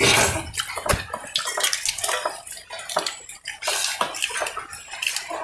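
Soft, wet eating sounds of people eating rice and curry with their hands: fingers squishing and mixing rice on steel plates, with chewing and lip smacks as small, irregular clicks.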